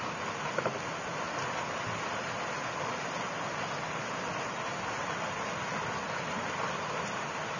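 Steady rain, an even hiss with no rhythm or change.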